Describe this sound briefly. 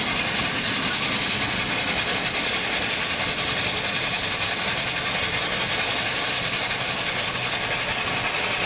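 Union Pacific 844, a 4-8-4 steam locomotive, running at speed with its train, heard from a car pacing alongside.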